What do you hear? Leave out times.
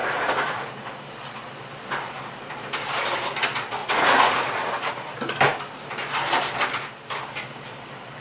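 Kitchen work at a counter grill: knocks, clinks and handling sounds.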